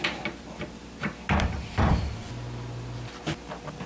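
Two loud, hollow wooden knocks about half a second apart, with light clicks and taps before and after: the particleboard cart being handled and knocked while its caster wheels are fitted.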